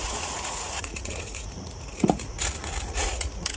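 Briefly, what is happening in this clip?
Uncooked rice rustling and shifting in a clear plastic tub as a cloth-covered camera is dug out of it, with light clicks and knocks of the hard plastic.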